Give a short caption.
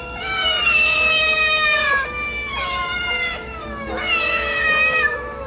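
Several young cats meowing loudly and insistently, a steady string of long, drawn-out, overlapping meows: begging for a snack.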